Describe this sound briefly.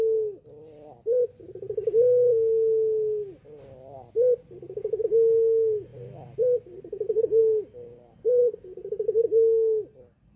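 Caged Barbary dove of the 'pelung' long-coo type, cooing over and over.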